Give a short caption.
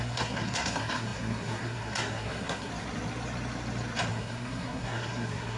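Diesel engine of a Komatsu mini excavator running steadily while it loads a dump truck.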